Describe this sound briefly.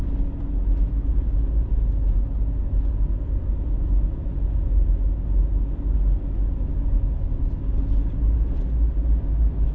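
Car driving along a road, its engine and tyre rumble low and steady as heard from a car-mounted camera.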